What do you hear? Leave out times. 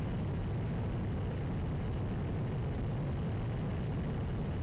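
Turbofan jet engine running steadily in a wind tunnel, a constant low roar with a faint high whine over it.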